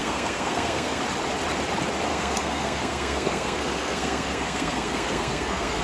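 River water rushing steadily, an even wash of flowing current with no breaks.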